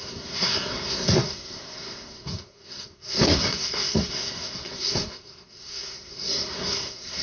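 A heavy cardboard box being handled, lifted and set down on a chair: scraping and rustling of cardboard with several knocks, the loudest about three and a half seconds in.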